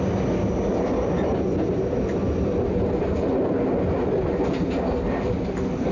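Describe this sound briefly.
Tokyo Metro 08 series subway car running at speed, heard at the gangway between cars: a steady loud rumble of wheels on rail with clattering over rail joints.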